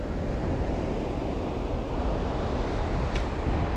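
Surf washing on the shore, with wind rumbling on the microphone. A short click sounds about three seconds in.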